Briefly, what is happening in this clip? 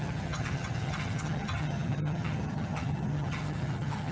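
An engine running steadily with a low hum, with scattered light clicks and taps over it.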